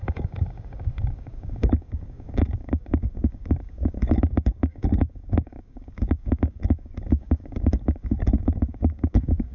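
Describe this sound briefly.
Rapid irregular knocking and rattling over a low rumble as a bike rolls over a bumpy grass-and-dirt track, the jolts shaking the rider-mounted action camera.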